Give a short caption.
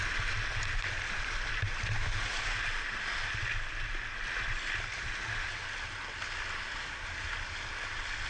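Whitewater rushing and splashing around a kayak running a rapid, with low thuds of water against the boat.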